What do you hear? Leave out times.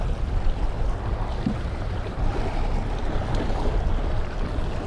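Small waves washing against the jetty's boulders.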